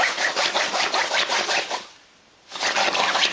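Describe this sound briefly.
A dog vocalising in rapid, choppy bursts while it rolls and wriggles on its back in its bed: two long stretches broken by short pauses.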